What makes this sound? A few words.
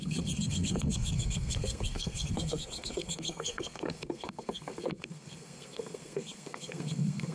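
songbird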